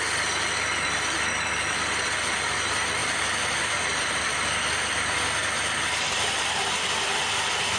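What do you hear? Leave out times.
Metal-cutting lathe running slowly with a hole saw cutting through metal plate.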